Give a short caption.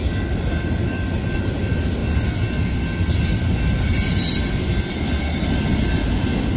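Union Pacific double-stack intermodal train's well cars rolling past close by: a steady, loud rumble of wheels on rail, with a faint high wheel squeal held throughout and irregular clatter from the cars.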